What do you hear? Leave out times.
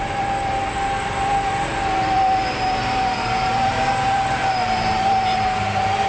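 Hino 500 dump truck diesel engine labouring in slippery red mud, its note rising and falling with the throttle.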